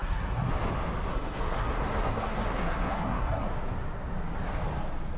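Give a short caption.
Steady road and wind noise of a car driving at speed on the highway.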